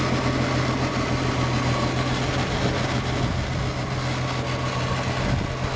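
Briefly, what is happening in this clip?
A 1965 Ford Mustang's original inline-six engine idling steadily, heard from over the open engine bay.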